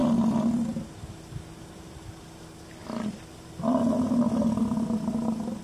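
American bison bull bellowing: a deep, drawn-out bellow at the start lasting about a second, a short grunt just after three seconds, then a longer bellow of about two seconds.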